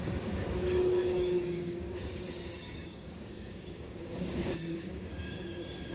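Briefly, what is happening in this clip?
Loaded tank cars of a freight train rolling past: steel wheels rumbling on the rails, with high-pitched wheel squeals that come and go, and a few clunks from the cars.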